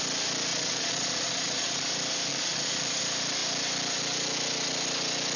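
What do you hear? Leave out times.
Craftsman riding lawn mower's engine running steadily, loud and close, as the mower drives through water.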